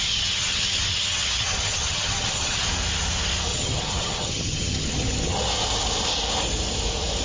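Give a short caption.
Gravity-feed airbrush spraying paint, a steady airy hiss that swells and eases as the trigger is worked.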